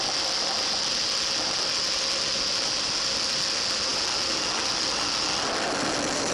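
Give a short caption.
Onboard sound of a motorcycle ridden at speed: the engine running steadily under heavy wind rush.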